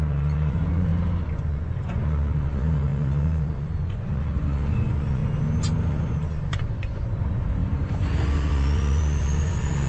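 Cummins ISX diesel engine of a 2008 Kenworth W900L heard from inside the cab, running steadily as the truck moves through stop-and-go traffic. A faint high whistle rises and falls in the middle and climbs again near the end, with a few light clicks.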